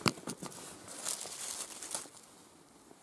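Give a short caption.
Rustling and crunching of stony soil, dry leaves and pine needles, with sharp clicks of small stones knocking together.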